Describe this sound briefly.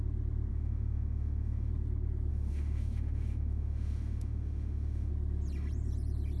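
2009 BMW 318d's four-cylinder turbodiesel idling cold at about 1000 rpm after a night at around -18 °C, steady and heard from inside the cabin.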